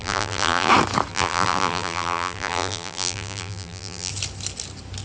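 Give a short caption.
Slime being handled: scattered rustles and clicks as sequins and confetti are dropped onto glass trays of glossy slime.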